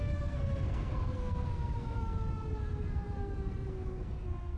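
Tornado warning siren (civil defense siren) winding down, its pitch falling slowly and steadily, over a heavy low rumble.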